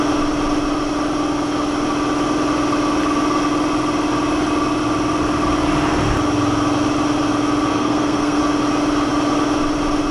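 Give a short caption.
Steady mechanical drone, an unchanging hum at one pitch.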